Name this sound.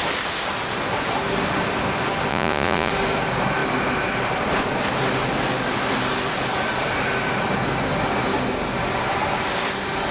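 sea waves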